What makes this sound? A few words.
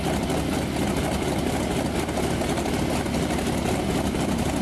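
radial engine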